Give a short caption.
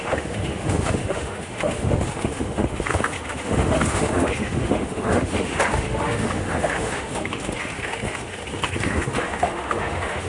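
Mountain bike ridden at speed on a dirt singletrack: wind rushing over the microphone, with the tyres rolling over dirt and rocks and the bike rattling in frequent short knocks.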